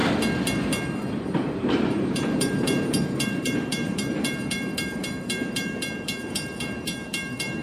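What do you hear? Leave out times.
Freight cars of a local freight train rolling past, wheels clattering over the rail joints. The rumble eases off as the last car moves away.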